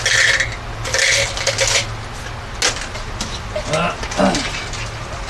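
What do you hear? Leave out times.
Small metal hardware (nuts, bolts and washers) clinking and rattling as it is handled.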